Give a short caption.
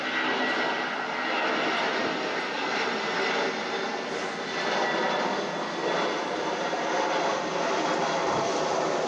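The two CFM56 turbofan engines of an Airbus A319 jet airliner on approach, passing low overhead with its gear down.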